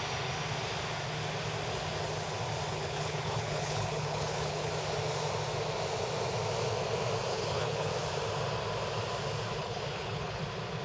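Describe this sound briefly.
Gulfstream G650ER's twin Rolls-Royce BR725 turbofan engines running at low taxi thrust as the jet rolls past.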